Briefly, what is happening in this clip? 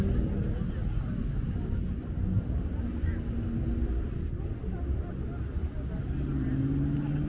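Road traffic: a line of cars driving slowly past, their engines giving a steady low rumble.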